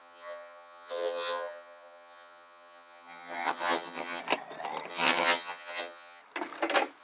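Handling noise at a plastic feed drum: from about three seconds in, a run of clatters, knocks and rustles with sharp metallic clinks as the drum and its lid are worked by hand.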